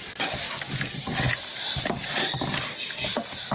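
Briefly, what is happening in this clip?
Wet squelching and slapping of masala-coated carp steaks being mixed by hand in a stainless steel bowl, with many small sticky clicks as the marinade, thinned with a little water, is worked into the fish.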